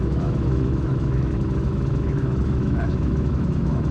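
Aprilia RS250 two-stroke V-twin race bike running steadily, its engine note buried under a heavy low rumble.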